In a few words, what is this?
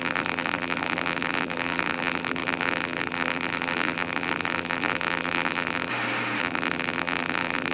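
metal lathe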